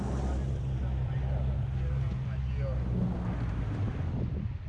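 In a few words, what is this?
boat engine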